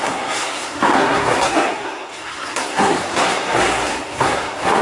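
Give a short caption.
Kickboxing sparring: irregular thuds and slaps of punches and kicks landing on boxing gloves and a covering guard, echoing in a large hall.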